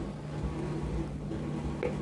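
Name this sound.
spoon stirring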